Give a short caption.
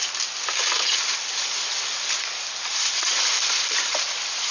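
Irregular rustling and crackling of leaves and twigs, with many short sharp snaps scattered through, as a man climbs a slender tree trunk into the canopy.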